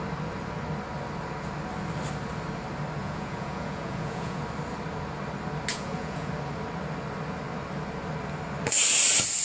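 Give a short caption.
Longevity Weldmax 185i plasma cutter.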